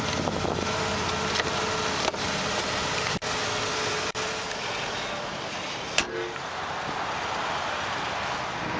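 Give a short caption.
A 2004 Mazda RX-8's 1.3-litre Renesis twin-rotor engine idling steadily.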